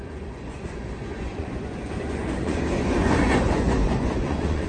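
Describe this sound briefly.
Freight train cars rolling past at close range: a steady rumble of steel wheels on rail with repeated clacks as the wheels cross rail joints.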